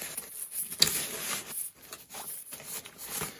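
Hand rummaging in a nylon backpack pouch: faint rustling of fabric and gear being handled, with a few small clicks and knocks, the sharpest about half a second in.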